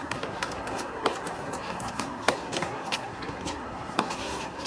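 Tennis being played: sharp, irregular knocks of the ball on racquets and court, with players' footsteps, over a steady background hiss.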